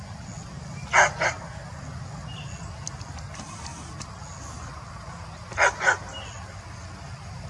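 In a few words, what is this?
canid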